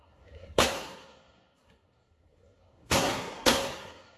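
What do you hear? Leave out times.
Handgun shots fired one at a time at a paper target, about a dozen in all.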